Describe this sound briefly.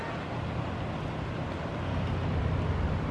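Steady low rumble of city road traffic.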